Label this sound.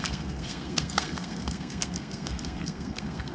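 hedgehog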